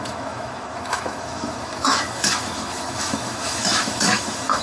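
A spatula knocking and scraping against a wok while egg and pork are stir-fried. There is one sharp clank about two seconds in, then a quick run of clatters near the end.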